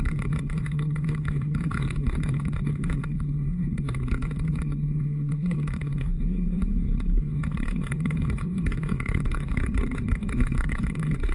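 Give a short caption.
Snowmobile engine running steadily at trail speed.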